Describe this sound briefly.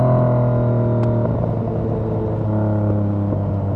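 Yamaha MT-09's three-cylinder engine through a Yoshimura R55 slip-on exhaust, heard while riding. The engine note holds fairly steady with small steps up and down.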